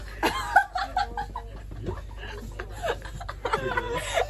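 Several young women laughing and giggling, with a few snatches of talk.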